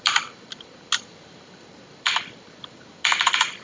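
Computer keyboard keys being typed in short bursts: a quick run of keystrokes about a quarter second in, a single key about a second in, another short run just past two seconds, and a fast run of several keys near the end.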